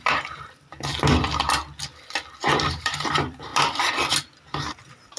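Boiled potatoes, chopped onion and spices being mashed and mixed by hand in a steel bowl: wet squishing with the fingers scraping and knocking against the metal, in irregular strokes.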